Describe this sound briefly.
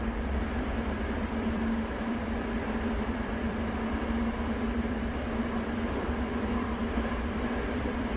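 Inside a Toei 5300 series train with Mitsubishi GTO-VVVF traction equipment running at speed: a heavy, steady rumble of wheels and running gear.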